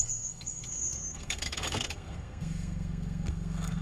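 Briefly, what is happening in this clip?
Car engine idling, heard inside the cabin.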